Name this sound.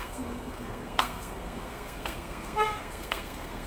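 vehicle horn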